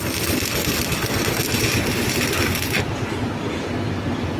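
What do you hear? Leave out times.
Stick welding on a metal pipe joint: a few sharp clicks and short crackles as the electrode is struck against the pipe.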